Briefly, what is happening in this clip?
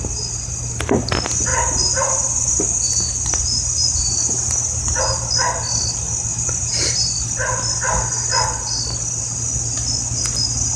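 Night insect chorus of crickets, a steady high-pitched chirring with short repeated chirps over it, faint.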